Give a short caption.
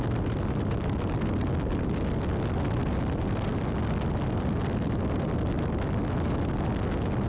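Infiniti G37S's 3.7-litre V6 running at track speed, heard under heavy wind noise on the action-camera microphone. The sound is loud, steady and dense, with no breaks.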